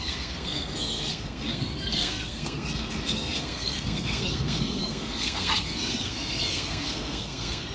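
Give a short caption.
Many small birds chirping and twittering steadily in the background.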